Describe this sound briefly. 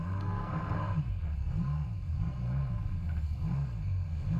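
Kawasaki Ultra 150 jet ski's two-stroke three-cylinder engine running at a steady high throttle.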